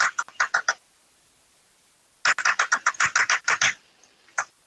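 Computer keyboard keys tapped in quick runs: about five taps in the first second, a fast run of about a dozen a second and a half long starting about two and a half seconds in, then a single tap near the end. The taps page through presentation slides.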